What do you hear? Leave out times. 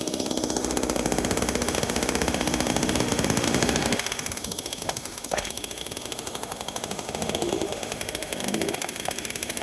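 Gas string trimmer's two-stroke engine running at high speed as it edges grass along a sidewalk.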